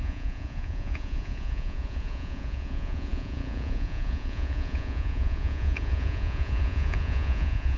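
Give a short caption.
Riding sounds of a motorcycle: wind buffeting the microphone over engine and tyre noise.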